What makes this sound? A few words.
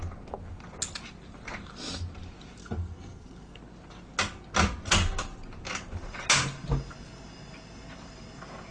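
tableware handling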